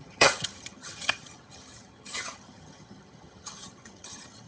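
Steel mason's trowel scraping mortar out of a bucket and spreading it on a hollow clay brick: a sharp scrape about half a second in, then several softer scrapes.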